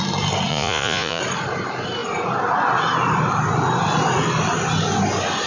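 A motor vehicle engine running with a steady drone, growing louder in the middle and easing off again.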